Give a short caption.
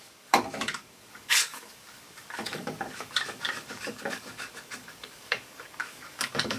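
One-handed quick-release bar clamps being fitted and tightened onto a small wooden box.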